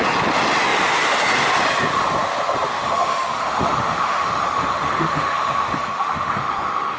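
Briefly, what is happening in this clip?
Indian Railways electric locomotive in WAP-5 livery sounding its horn in two long multi-tone blasts.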